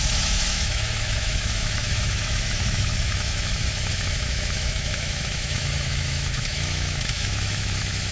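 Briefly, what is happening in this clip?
KTM 790 Duke's LC8c parallel-twin engine with its stock exhaust, heard onboard while riding, its note rising and falling with throttle and gears. Wind rush over the bike is heard alongside.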